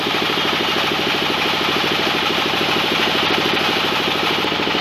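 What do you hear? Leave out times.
Large sawmill band saw running steadily while a long log is pushed through it, a loud, even machine hum.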